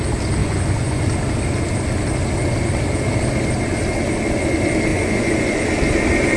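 Gauge One (1:29 scale) model diesel locomotive and freight train approaching on the track: a steady running hum with a whine that grows louder over the last couple of seconds.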